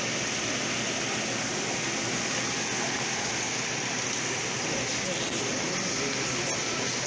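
Steady background hiss and hum of a pet shop with faint, indistinct voices in the distance.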